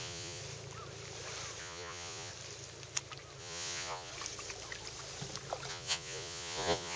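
Double-bladed kayak paddle strokes in calm lake water: blades dipping in and dripping, over a steady hiss. A few sharp clicks and splashes come toward the end, thickest near the close.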